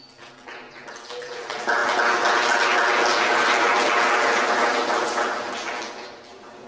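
A loud rushing noise that swells in about one and a half seconds in and fades away over the next four seconds, played back through a loudspeaker: the opening sound of a tribute video.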